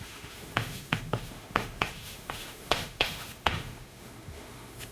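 Chalk writing on a chalkboard: a quick run of sharp taps and short scrapes as each letter is struck, stopping about four seconds in.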